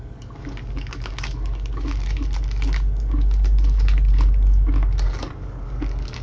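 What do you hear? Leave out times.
Dense run of small crackles and clicks close to the microphone.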